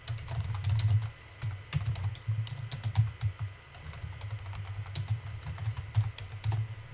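Typing on a computer keyboard: irregular keystrokes in quick runs with short pauses, stopping shortly before the end.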